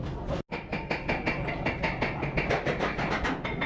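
Rapid metallic clicking of hand-tool work, several clicks a second, after a brief gap in the sound about half a second in.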